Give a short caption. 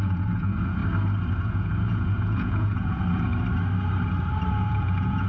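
Off-road vehicle engine running at a steady, even speed while riding a trail.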